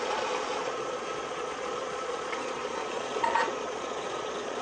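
Band saw running steadily as its blade cuts through a thick block of HDPE plastic, with a brief louder spot about three and a half seconds in.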